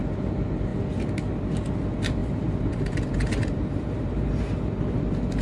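Light rustling and a few sharp clicks from handling a small packet of sewing-machine needles, with a cluster of clicks near the end, over a steady low hum.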